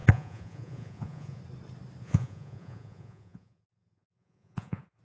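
A volleyball being struck by players' hands and arms during a rally: sharp slaps, two in quick succession at the start, one about two seconds in, and another quick pair near the end, over faint players' voices.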